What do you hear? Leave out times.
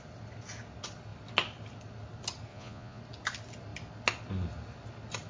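Close-up eating sounds of snow crab legs: irregular sharp clicks and cracks of shell being broken and picked apart, with wet mouth smacking as the meat is eaten, and a couple of brief low hums.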